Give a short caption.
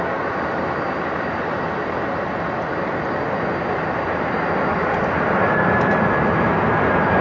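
Boeing 747 freighter's four jet engines during landing and rollout.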